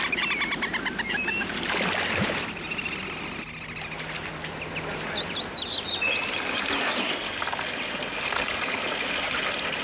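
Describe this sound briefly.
Wild birds calling at the waterside: series of chirps and short falling whistles.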